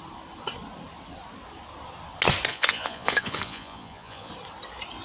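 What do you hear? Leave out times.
Hatchet chopping kindling on a log chopping block.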